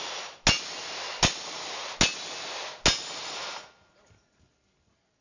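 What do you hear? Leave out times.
Cowboy action shooting stage.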